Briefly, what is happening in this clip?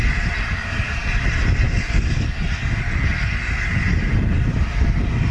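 Peppercorn A1 Pacific steam locomotive 60163 Tornado, a three-cylinder 4-6-2, working slowly toward the listener: a steady hiss of steam over an uneven low rumble.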